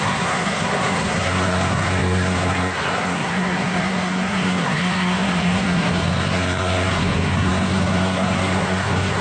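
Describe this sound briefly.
Kubota DC70 rice combine harvester running under load as it cuts and threshes rice: a steady diesel engine hum mixed with the noise of the threshing drum.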